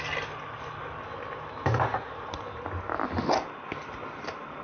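Watery masala poured from a mixer-grinder jar into a pot of curry, with a few short knocks and scrapes of the jar and a steel ladle against the aluminium pot.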